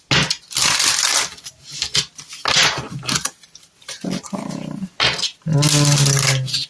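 A deck of cards being shuffled by hand, in several short papery rushes of cards sliding over one another. Near the end there is a low, steady hum lasting about a second.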